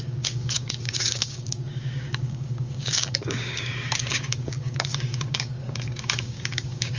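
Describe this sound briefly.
A stick of butter being cut in half in its paper wrapper: scattered knife clicks and paper rustling over a steady low hum.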